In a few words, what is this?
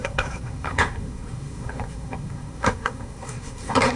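plastic parts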